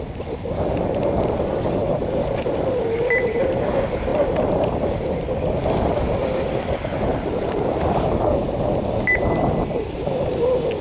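1/8-scale electric RC buggies racing, their whine rising and falling in pitch over heavy wind noise on the microphone. Two short high beeps sound about six seconds apart.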